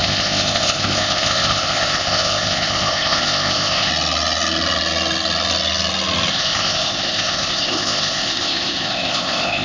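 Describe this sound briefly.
Belarus 510 tractor diesel engines running steadily at a low, even pitch while coupled to a loaded sugarcane trolley.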